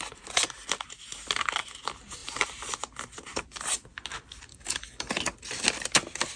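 US paper banknotes crinkling and rustling in the hands as they are folded and slid into a paper budget envelope, with many short crackles throughout.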